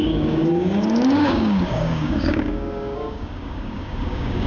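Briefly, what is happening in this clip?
Lamborghini Aventador V12 engine revving as the car pulls away.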